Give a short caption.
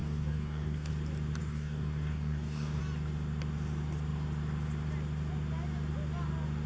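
Steady low machine hum that holds unchanged throughout.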